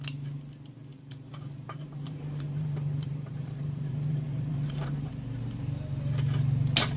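Small clicks and taps of a solar light's plastic housing and parts being handled and fitted together, with one sharp click near the end, over a steady low hum.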